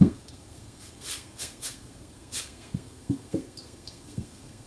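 A hand trigger spray bottle of cleaning spray gives four short hissing squirts in quick succession into a pistol barrel, with a few dull knocks from handling the parts.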